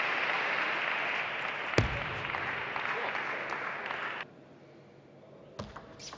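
Crowd applauding in a sports hall after a table tennis point, with one sharp knock about two seconds in. The applause cuts off abruptly after about four and a half seconds, and near the end come a few light clicks of a table tennis ball being hit in a rally.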